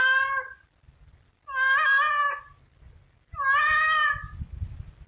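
A domestic cat meowing three times. Each meow is drawn out for about a second, with even pauses between them.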